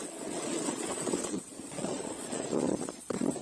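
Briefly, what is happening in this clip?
A hand snow pusher scraping and ploughing through deep snow.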